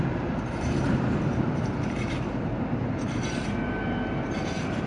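Steady rumble of a running engine in the background, with a few faint clicks.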